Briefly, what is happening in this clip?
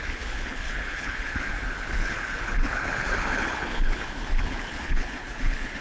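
Wind buffeting the microphone over a steady rush of river water.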